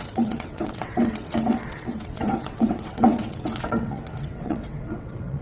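Wooden spatula stirring dried red chillies in hot oil in a non-stick kadai: short scraping strokes, about two to three a second, over a light sizzle. The stirring stops about four and a half seconds in.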